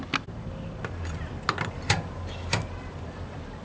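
About six short, sharp clicks and taps, irregularly spaced and some in close pairs, over a quiet background.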